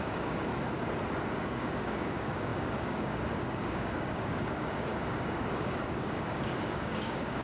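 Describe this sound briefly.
Heavy construction machinery running.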